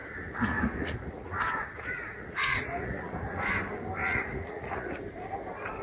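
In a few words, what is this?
crow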